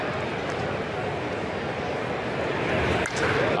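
Steady ballpark crowd murmur, then about three seconds in a single sharp crack of a wooden bat driving the pitch into a line drive, with the crowd noise rising after it.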